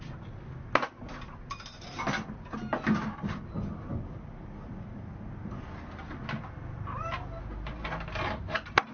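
Irregular sharp knocks and clinks of building work, hard tools and materials striking one another; the loudest strikes come about half a second in and about eight and a half seconds in. A short call that bends up and down is heard about seven seconds in.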